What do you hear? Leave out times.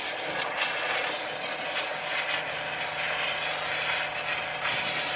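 Kränzle 1122 TST pressure-washer wand spraying a jet of water into a bucket of soapy water, whipping it up into suds: a steady rushing hiss.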